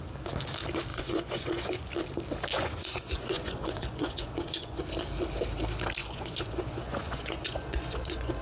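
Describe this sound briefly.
Close-miked eating of braised pork belly: wet chewing with many sharp mouth clicks and lip smacks.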